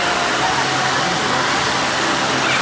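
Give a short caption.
Steady hubbub of a large crowd: many voices talking at once over a constant background din, with no single voice standing out.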